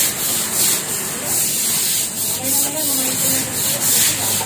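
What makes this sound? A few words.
scrub brush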